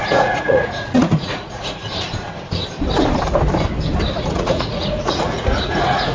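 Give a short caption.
Live chickens calling, with several drawn-out crows or squawks, over frequent sharp knocks and clatter.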